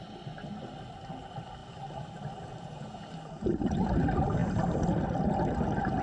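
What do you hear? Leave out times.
Scuba diver breathing through a regulator underwater.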